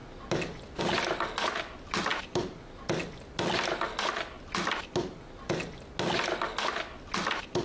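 Repeated crunching and cracking, in short clusters of sharp strokes about every half second to a second, like something brittle being crushed or broken.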